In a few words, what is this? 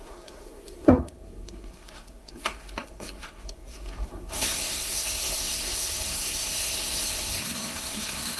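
water tap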